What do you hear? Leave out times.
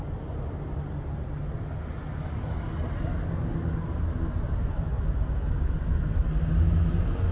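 City road traffic: a steady low rumble of engines and tyres.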